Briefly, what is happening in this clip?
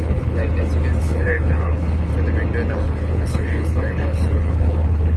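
Loud, steady low drone of an airliner cabin, engine and air-system noise, with faint voices over it.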